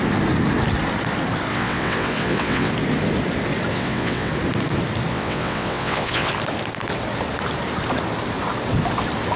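Steady rain falling during a rainstorm, with a scatter of sharp taps, most of them bunched together about six and a half seconds in.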